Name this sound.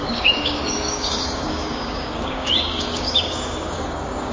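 bird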